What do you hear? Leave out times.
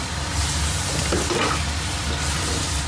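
A metal slotted spoon scraping and knocking in a metal pot of rice.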